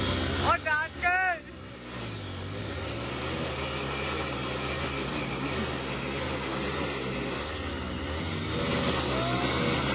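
Two Hero Splendor motorcycles' small single-cylinder four-stroke engines running at high revs as they strain against each other on a tow rope. About a second in there is a brief wavering shout from a person.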